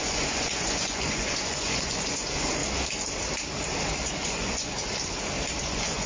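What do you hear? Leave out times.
Rain falling on leaves: a steady patter with many individual drops ticking.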